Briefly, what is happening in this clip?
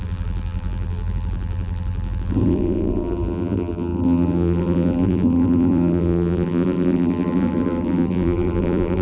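Yamaha Tenere 700's parallel-twin engine with an Arrow high exhaust idling.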